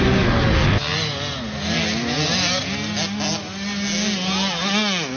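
A motocross dirt bike's engine running loud at a fairly steady pitch close up. About half a second in it cuts to a quieter mix of several dirt bikes on the track, their engines revving up and down as they go through the turns.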